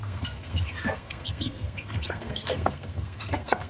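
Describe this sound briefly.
Domestic hens clucking in a farmyard, a busy run of short calls.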